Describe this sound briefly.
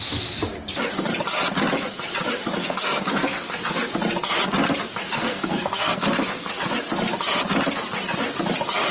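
Automatic terminal crimping machine running: a steady hiss with the mechanism clattering in an even, repeating cycle.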